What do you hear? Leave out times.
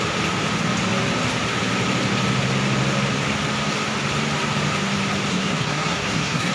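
Steady hiss of heavy rain mixed with the hum of jammed city traffic, with a faint steady whine throughout.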